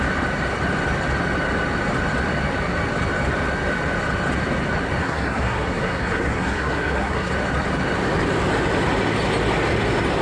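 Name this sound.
train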